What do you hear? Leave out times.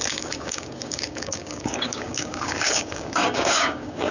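Close-up eating sounds: a man biting, chewing and crunching boiled frog.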